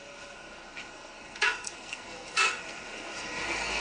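Two sharp clacks with a short ring, about a second apart, from a bundle of bamboo incense sticks and a wooden paddle striking a wooden rolling board. Near the end the rising noise of a passing motor vehicle comes in.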